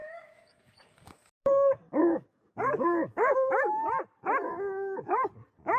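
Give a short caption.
Hunting dogs baying at a paca cornered in its hole.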